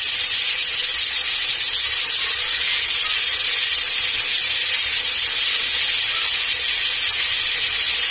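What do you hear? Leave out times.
Onions and freshly added chopped tomatoes sizzling in ghee in the base of a pressure cooker: an even, steady hiss with a faint low rumble underneath.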